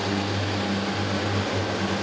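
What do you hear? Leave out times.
Underfloor diesel engines of a Class 143 Pacer and Class 153 multiple unit running under power as the train moves off, a steady low engine drone with a faint transmission whine that rises slowly in pitch.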